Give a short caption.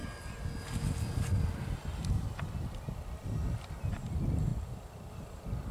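Wind buffeting the microphone in uneven gusts, over the faint hum of a small electric RC airplane's motor and propeller flying at a distance.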